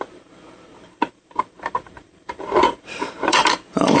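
Irregular light metal clicks and faint scraping from a Taylor Group 2 safe combination lock as its brass wheel pack is turned by hand to line up the gates, with a few louder clicks in the second half.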